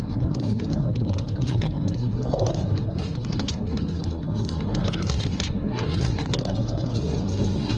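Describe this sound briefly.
Wet red sand-cement slabs being broken and crumbled by hand in a basin of water.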